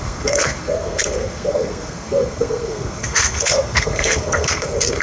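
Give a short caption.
A pigeon-family bird cooing in a repeated series of short, low, falling notes, a few of them longer. Short dry crackles come in two clusters over the cooing.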